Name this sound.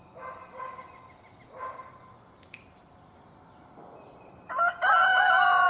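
rooster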